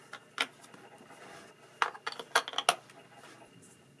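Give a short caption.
LEGO bricks being handled and pressed together by hand: irregular sharp plastic clicks and clatter, some loud, over faint room tone with a faint steady high whine underneath.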